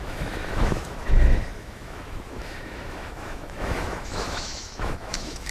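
Rustling and soft irregular thumps of handling and movement close to the microphone, with one heavier low thump about a second in.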